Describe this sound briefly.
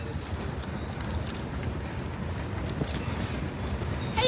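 Steady low rumble of road and engine noise inside a car's cabin.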